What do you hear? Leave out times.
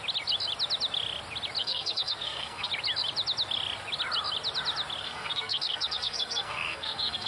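Birds chirping: rapid runs of high, quick falling chirps repeating over and over, with fainter lower chirp runs at times.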